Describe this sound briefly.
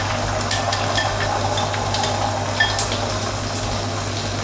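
Beaten eggs frying in hot oil in a nonstick wok.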